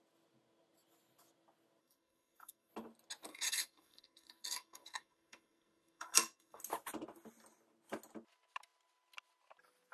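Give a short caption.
Steel try square and steel screw C-clamps handled against plywood.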